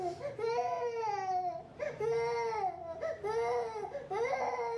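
A feverish child crying loudly in a run of about five wails, each about a second long, rising then falling in pitch, while being made to drink fever medicine.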